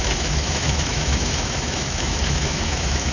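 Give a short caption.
Steady hiss of heavy rain falling in a thunderstorm.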